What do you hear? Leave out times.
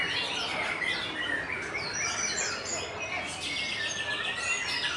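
Several caged songbirds singing at once, a white-rumped shama among them, making a dense, unbroken tangle of overlapping whistles, chirps and rapid trills.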